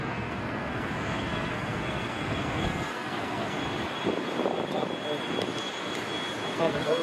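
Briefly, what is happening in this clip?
Steady outdoor city noise on a high rooftop.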